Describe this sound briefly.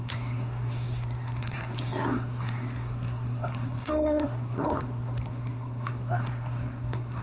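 Sticky lotion-softened slime being stretched and squeezed by hand, making scattered small clicks and pops, over a steady low hum.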